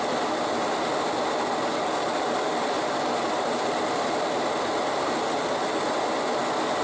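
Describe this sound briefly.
Steady rushing noise inside a Boeing 737 cockpit in flight: air streaming over the windshield and nose, with the aircraft's systems humming underneath.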